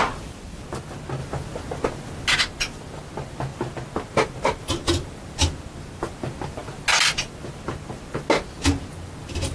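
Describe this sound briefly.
Scattered light clicks, taps and short rustling or scraping noises of someone moving about and handling tools and parts.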